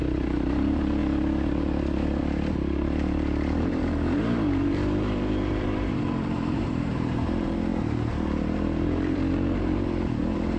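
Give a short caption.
Yamaha WR450F dirt bike's single-cylinder four-stroke engine running while ridden, its revs rising and falling.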